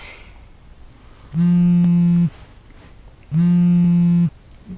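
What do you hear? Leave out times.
A mobile phone vibrating on a bedside table.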